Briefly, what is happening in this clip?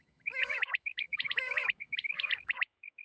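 Common quail calling over and over.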